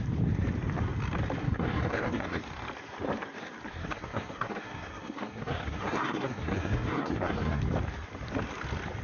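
Mountain bike coming slowly down a steep rocky trail: tyres crunching over stones and the bike rattling in frequent knocks, with wind buffeting the microphone.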